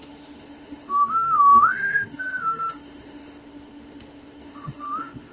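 A person whistling a short tune: one phrase of a few gliding notes lasting about two seconds, then a shorter, fainter phrase near the end. A few faint ticks are heard in between.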